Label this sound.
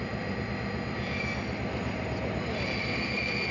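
electric train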